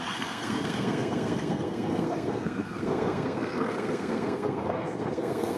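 Strong wind buffeting the microphone in a blizzard: a dense, gusting low rush with no clear engine note.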